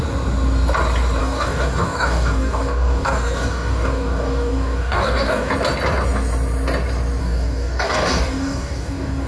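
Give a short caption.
Demolition machinery: a diesel engine running with a steady low rumble and hum, under a series of sharp knocks, crunches and clanks as building debris is broken and dropped.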